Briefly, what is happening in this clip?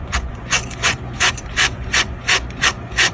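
Light, careful brush strokes through strands of angorita yarn on a crocheted figure, fluffing them out into fur.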